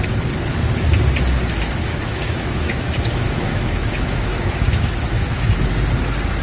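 Heavy rain falling steadily on a flooded road and lawns: an even hiss with scattered sharp drip ticks.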